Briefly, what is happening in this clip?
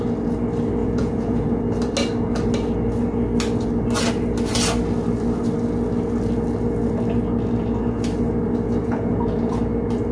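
Blended green vegetable pulp being pressed and rubbed by hand through a stainless steel mesh strainer to squeeze out the juice, with scattered short scrapes and taps against the mesh. A steady low hum runs underneath.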